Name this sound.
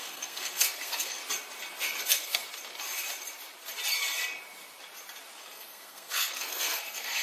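handling noise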